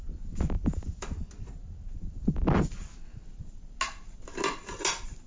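Handling noise from a phone being moved about: low rumbling and thumps. Knocks and a few sharp clinks of a metal cake tube pan and plate come near the end.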